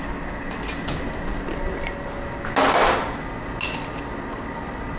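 Kitchen utensils being handled while sugar is measured out: a few light clicks, a short scrape or rustle about three seconds in, then a single metallic clink with a brief ring.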